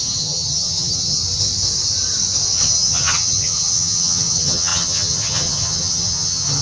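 Steady, shrill chorus of insects calling without a break, with a few faint short chirps about two and a half and four and a half seconds in.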